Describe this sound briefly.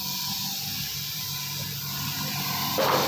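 Compressed-air paint spray gun hissing steadily as it sprays red paint onto a boat hull.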